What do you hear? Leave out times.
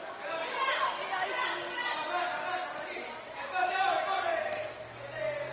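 A basketball bouncing as it is dribbled on a concrete court, with short sharp knocks, under indistinct shouting and chatter from the players and spectators.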